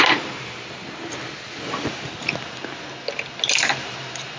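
Paper napkin crinkling in two short bursts, one right at the start and one about three and a half seconds in, with a few faint ticks between.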